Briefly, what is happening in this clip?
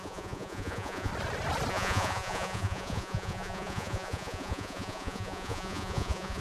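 Small sea waves washing over shoreline rocks, swelling and easing several times, with wind rumbling on the microphone.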